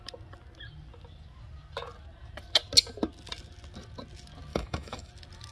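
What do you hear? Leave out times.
Scattered clicks and taps of a plastic lid being handled and pressed onto a tin of milk formula.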